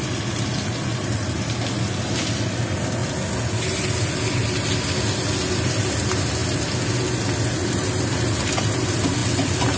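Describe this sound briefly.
Threadfin fish pan-frying in a nonstick pan: a steady sizzle over a low hum.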